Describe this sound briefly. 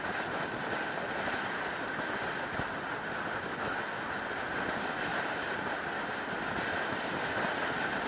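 Steady wind rush over the microphone and road noise from a 2003 Yamaha YZF600R Thundercat sport bike riding at motorway speed.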